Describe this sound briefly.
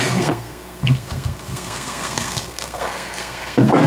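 Trading-card box packaging and cards being handled: rubbing and rustling with scattered light clicks and taps, in a few louder bursts.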